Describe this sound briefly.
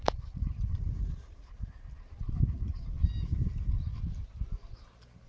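A litter of puppies suckling from their mother dog.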